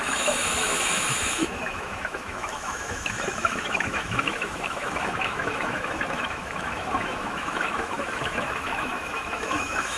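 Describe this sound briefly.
Underwater ambience on a reef.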